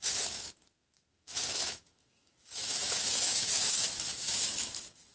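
Saree fabric rustling as it is unfolded and spread out by hand: two short rustles, then a longer rustle of about two seconds.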